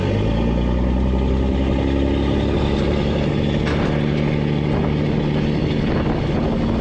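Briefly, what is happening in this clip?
Gooseneck trailer being towed on a paved road: steady tire, road and wind noise.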